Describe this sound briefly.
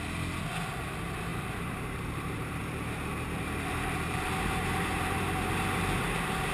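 Wind rushing over the microphone of a moving motorcycle, with the TVS Apache RTR 180's single-cylinder engine running underneath.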